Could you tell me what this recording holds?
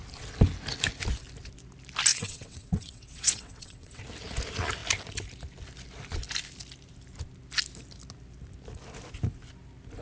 Sharp sounds of gore and flesh gushing. Can be layered underneath a knife stabbing sound to simulate skin and flesh being pierced.